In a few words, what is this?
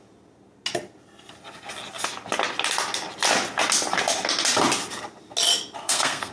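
plastic packaging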